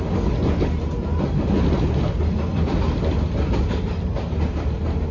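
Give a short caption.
Running sound of a JR West 113 series electric motor car with MT54 traction motors, heard on board: a steady low rumble of motors and bogies while the train runs at speed.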